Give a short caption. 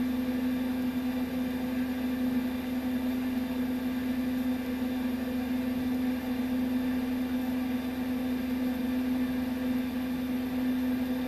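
Data General MV/3200 minicomputer running with a steady hum during the AOS/VS II boot.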